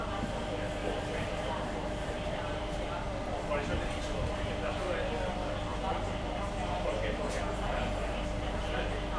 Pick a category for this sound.
Soundscapes > Urban